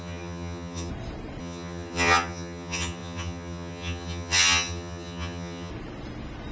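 Small plastic clicks and brief crinkles from a lipstick tube and its plastic wrapping being handled and opened. A single sharp click about four seconds in is the loudest sound.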